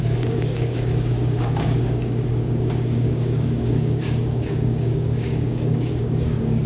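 Steady low mechanical hum of restaurant kitchen equipment, with a few faint clicks and taps from food being prepared at the counter.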